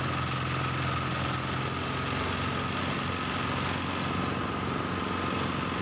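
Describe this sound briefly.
Small engine of a portable rice thresher running steadily, driving the threshing drum as rice sheaves are fed in.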